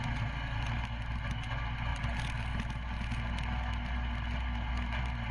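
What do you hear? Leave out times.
Coleman CT200U mini bike's 196cc single-cylinder engine running steadily as the bike is ridden, heard close.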